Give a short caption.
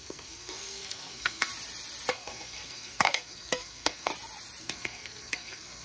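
Chopped onion, pimento pepper, tomato and garlic frying in hot oil in a metal pot.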